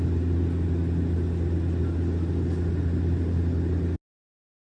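Turboprop airliner's engines and propellers droning steadily in flight, heard from inside the passenger cabin as a loud, even low hum. It cuts off suddenly about four seconds in.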